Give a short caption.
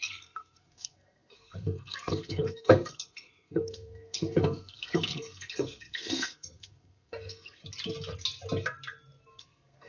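Water splashing and dripping in irregular bursts as cooked instant noodles are rinsed in cold water and drained.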